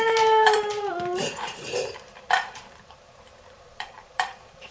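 A drawn-out vocal cry lasting over a second, dropping in pitch at its end, then a few sharp clinks of dry dog kibble against a metal dog bowl as the dog eats and the kibble is dropped in.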